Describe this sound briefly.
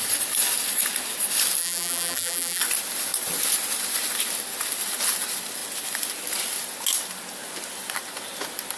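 Tin can being handled and worked with a screwdriver.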